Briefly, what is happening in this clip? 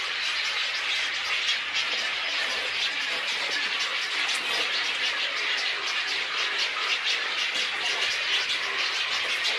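Many birds calling at once in a nesting colony, a steady, dense chatter of rapid high chirps with no pauses.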